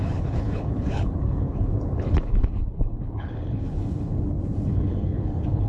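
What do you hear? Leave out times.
Rod-and-reel handling noise as a hooked fish is set and reeled in on a Shimano Curado baitcasting reel: a steady low rumble.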